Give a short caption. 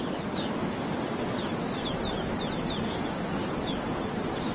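Waterfall splashing in a steady rush of water.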